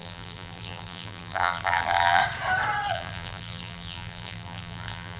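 A rooster crowing once. The crow starts about one and a half seconds in, lasts under two seconds, and drops in pitch at the end.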